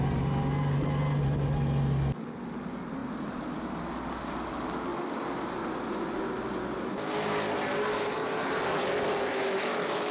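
Circle-track race car engines running hard, in edited cuts. First a steady, loud engine note heard from inside the cockpit. Then, after a cut about two seconds in, the sound of a field of cars racing, which grows louder with a slowly rising engine pitch near the end.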